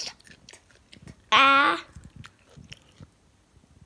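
Raw carrots being chewed, with small crunches and a noisy crunch right at the start. About one and a half seconds in comes a short held vocal tone lasting about half a second, the loudest sound.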